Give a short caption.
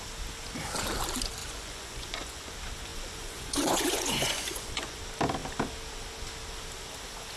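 Water sloshing against a small skiff's stern as a hooked fish splashes at the surface.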